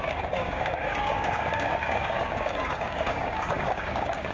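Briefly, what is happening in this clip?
Hooves of many horses of a mounted escort clattering on the paved road as the column passes, over a crowd's voices.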